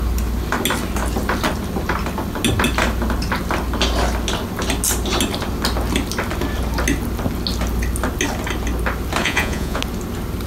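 Plastic forks tapping and scraping on glass plates while spaghetti is eaten: many light, scattered clicks.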